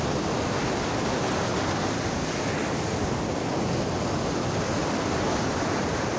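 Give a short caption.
Sea surf breaking and washing up a sandy beach.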